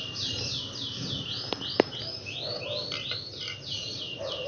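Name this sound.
birds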